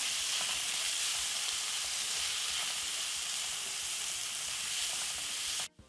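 Diced onion and bell peppers sizzling in hot oil in a non-stick frying pan, stirred and tossed with a spatula. The sizzle is steady, then cuts off suddenly near the end.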